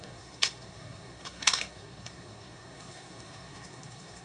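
Two light plastic clicks about a second apart, then a few faint ticks, as a round plastic junction-box cover and a screwdriver are handled, over a steady low hum.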